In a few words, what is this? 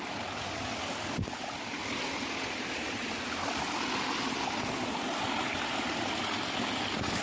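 stream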